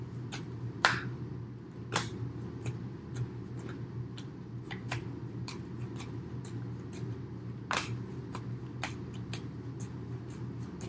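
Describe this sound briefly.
A tarot deck shuffled by hand: a long run of soft, irregular card clicks and flicks.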